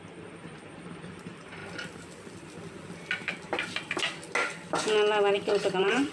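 Oil sizzling faintly in a nonstick kadai. About three and a half seconds in, chopped garlic drops in and a wooden spatula stirs it, with sharp scrapes and taps against the pan.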